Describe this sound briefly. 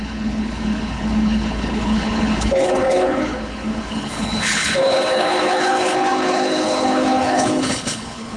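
Fouled Nathan K5HLB five-chime horn on a CSX freight locomotive, sounded as a horn salute.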